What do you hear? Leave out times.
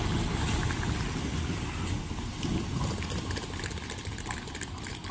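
Diesel intercity train standing at the platform.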